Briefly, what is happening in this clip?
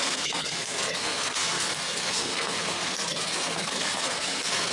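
Hail and pouring rain hitting the back door and window: a steady hiss of rain dotted with many sharp, irregular taps of hailstones.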